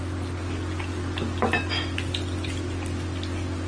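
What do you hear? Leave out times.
Eating eba and egusi soup by hand from ceramic bowls: small clicks of chewing and fingers working the food.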